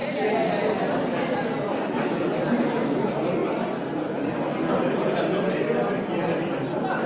A group of people is talking in flemish, you can not hear exact words only distant chatter.
murmuring, distant, ambience, murmur, chatter, indistinct, crowd, people, voices, talking